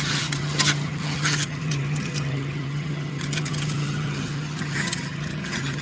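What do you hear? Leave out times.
A steady low hum.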